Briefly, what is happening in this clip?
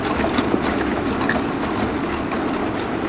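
Model goods train running along the track.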